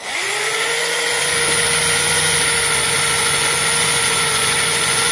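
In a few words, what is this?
impact driver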